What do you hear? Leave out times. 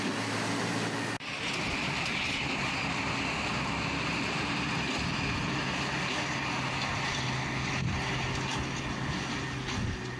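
New Holland TM165 tractor running under load as it pulls a New Holland BigBaler 1290 large square baler through wheat straw.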